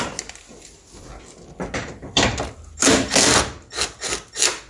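Cordless driver with a socket extension running in short bursts as it spins out a dashboard mounting bolt. The loudest bursts come about three seconds in.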